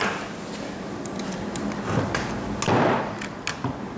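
Light clicks and ticks from handling a Bolex 16 mm cine camera, then one sharp knock about three seconds in as the metal camera meets the wooden table.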